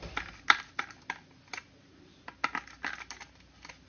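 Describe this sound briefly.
Irregular small clicks and taps, sped up: screwdrivers turning screws into a plastic multimeter case and the case being handled.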